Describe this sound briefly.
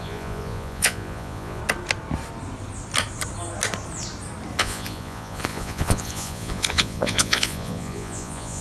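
Irregular sharp metallic clicks from hand-working the action of an IMBEL .22 LR rifle: the bolt, a cartridge at the extractor, and the magazine.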